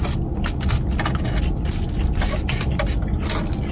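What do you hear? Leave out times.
Someone chewing buffalo chicken mac fries with the mouth close to the microphone: scattered small clicks and crunches, over a low steady hum.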